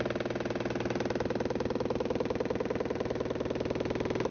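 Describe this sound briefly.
Homemade subwoofer playing a 20 Hz test tone, heard as a loud, steady buzz with a fast flutter. It grows louder in steps as the amplifier volume is turned up toward maximum.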